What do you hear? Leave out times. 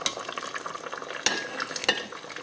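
A metal ladle scraping and knocking against a stainless steel pot, with broth sloshing, as boiled corn cobs in coconut broth are ladled out; several sharp knocks stand out over the steady handling noise.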